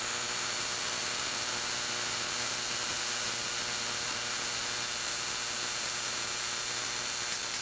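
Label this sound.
Tesla coil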